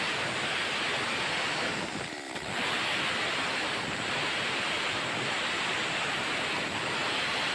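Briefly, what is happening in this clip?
Stihl MS 382 two-stroke chainsaw at full throttle ripping a wooden plank lengthwise, a loud, steady, harsh cutting noise.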